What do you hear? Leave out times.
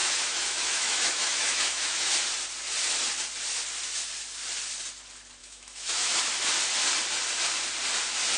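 Plastic roasting sleeve crinkling and rustling as it is shaken and kneaded with cut potatoes inside, mixing them with sunflower oil and spices. It stops briefly a few times.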